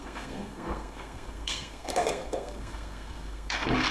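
Kitchen handling noises: a few short knocks and clatters of a frying pan being picked up and carried, with a faint voice briefly in the background.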